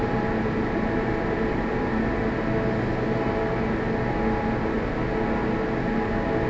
Oslo, St Olavsgate, KUNSTINDUSTRIMUSEET
Norway, Oslo, museum, air conditioning, binaural